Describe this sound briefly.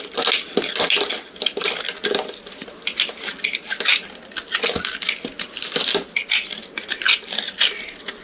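Snap-off utility knife blade shaving thin flakes off a dry bar of soap.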